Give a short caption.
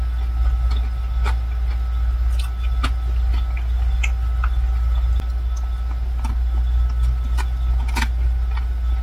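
Close-miked chewing of a macaron, with soft crunches of the crisp shell throughout and a few sharper crisp bites.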